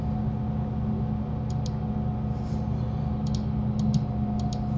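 Computer mouse button clicks, four quick pairs of clicks starting under two seconds in, over a steady faint electrical hum.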